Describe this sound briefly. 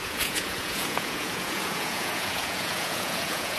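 Small fast-flowing creek rushing over rocks through a narrow stone channel: a steady, even rush of water.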